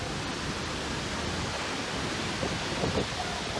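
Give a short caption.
Rushing water of a large waterfall, the Lower Falls of the Yellowstone River, heard close up from its brink as a steady, even noise.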